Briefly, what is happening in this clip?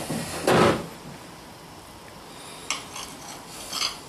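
Table knife knocking and clicking against a ceramic plate while cutting through a rolled pancake.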